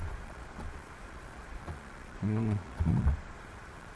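Soft computer keyboard keystrokes, a few scattered clicks. About two and a half seconds in, two short wordless voiced hums from the typist are the loudest sounds.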